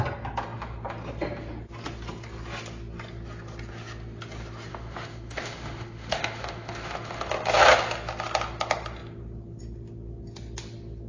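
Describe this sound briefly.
Items being handled and set down on a bar cart: a scatter of light clinks and knocks from glassware, containers and a small box.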